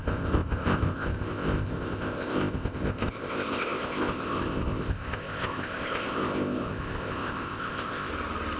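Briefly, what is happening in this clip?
Motorcycle engine running steadily while being ridden, heard from on the bike.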